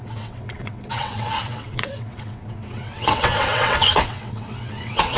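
Small electric motor and geared drivetrain of an FMS FCX24 1/24-scale RC crawler whining in three short throttle bursts as it strains up a steep incline with little tire grip.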